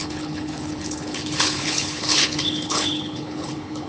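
Gift packaging rustling and crinkling as a present is unwrapped, in a few short rustles over a faint steady hum, with a sharp click at the end.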